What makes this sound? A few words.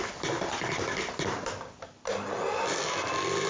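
hand mixer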